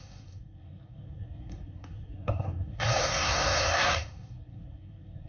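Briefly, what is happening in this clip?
Cordless drill/driver driving screws into the Xbox Series X's metal chassis.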